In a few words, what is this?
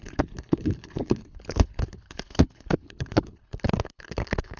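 water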